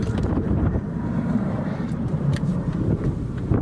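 Gusty wind buffeting the microphone, a steady low rumble that swells and eases, with a few brief crackles from gusts hitting it.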